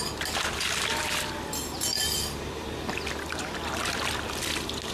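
Feet wading through shallow water in a flooded rice paddy, with irregular splashes and sloshes as each foot is lifted and set down.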